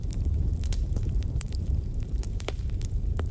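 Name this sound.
wood fire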